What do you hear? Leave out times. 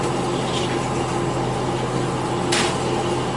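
A steady low mechanical hum.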